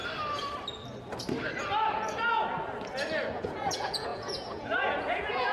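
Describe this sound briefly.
Live basketball play in a school gym: the ball bouncing on the hardwood floor under overlapping shouts and chatter from players, coaches and spectators.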